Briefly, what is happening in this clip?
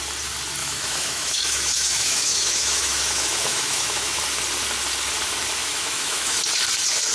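Gram-flour pakora batter deep-frying in hot oil in a wok: a steady sizzle, swelling into louder crackling several times as more batter goes into the oil.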